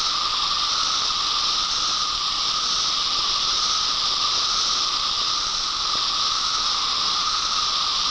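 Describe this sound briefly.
Chorus of periodical cicadas: a steady, shrill drone of massed singing males, with a tone near 1 kHz under a higher hiss.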